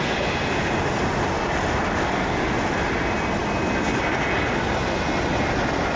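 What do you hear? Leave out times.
Boeing 757-232 airliner rolling out after landing.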